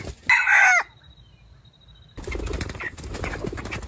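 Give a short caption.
Wild jungle chickens (junglefowl) calling.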